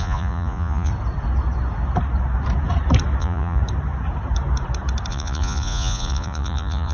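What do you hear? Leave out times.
A handful of brief water splashes and sloshes near the landing net, over a steady low rumble.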